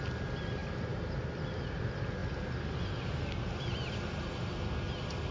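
Wind buffeting the microphone in a steady low rumble, with a few faint, high bird chirps scattered through it.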